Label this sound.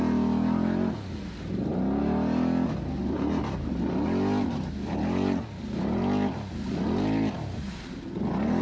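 ATV engine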